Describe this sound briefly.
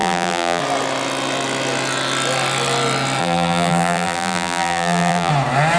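Twin engines of a radio-controlled model seaplane buzzing loudly in flight.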